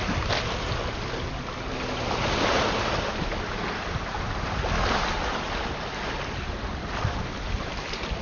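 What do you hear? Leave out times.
Wind blowing over the microphone outdoors, swelling and easing in gusts.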